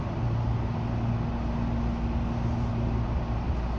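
Tobu Urban Park Line commuter train running between stations, heard from inside the carriage: a steady running rumble with a steady low hum under it.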